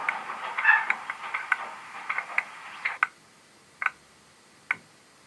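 Light clicks and ticks from a Bachmann OO gauge Class 08 shunter model running slowly on its track. A quick run of small ticks over a fading background noise comes first, then single sharp clicks with silence between, about one a second.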